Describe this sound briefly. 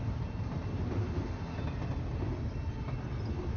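A BNSF double-stack intermodal train of container-loaded well cars rolling past close by: a steady, loud rumble of steel wheels on the rails.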